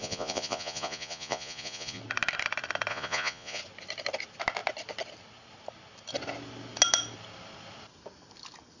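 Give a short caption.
Wooden pestle pounding garlic, shallots and green chilies in a wooden mortar.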